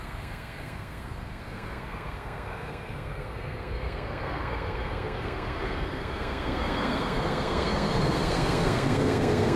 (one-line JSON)
{"title": "Zhongshan N. Rd., Zhongshan Dist., Taipei City - Aircraft flying over", "date": "2012-12-09 13:35:00", "latitude": "25.07", "longitude": "121.52", "altitude": "3", "timezone": "Asia/Taipei"}